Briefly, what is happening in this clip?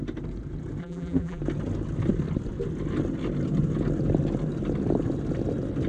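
Wheels of a 7¼-inch gauge railway vehicle rolling along the track into a tunnel: a steady low rumble with many small irregular clicks and knocks from the wheels and rail joints.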